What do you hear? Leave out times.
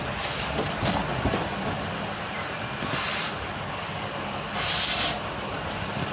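A purple latex balloon being blown up by mouth.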